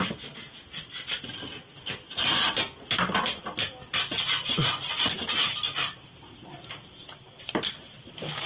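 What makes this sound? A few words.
handsaw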